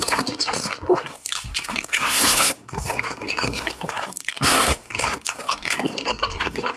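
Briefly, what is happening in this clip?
Close-miked eating of black-bean-sauce ramen noodles and green onion kimchi.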